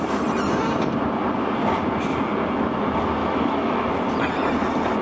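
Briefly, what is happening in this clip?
Steady drone of a truck's engine and tyres at low speed, heard from inside the cab, with a few light rattles now and then.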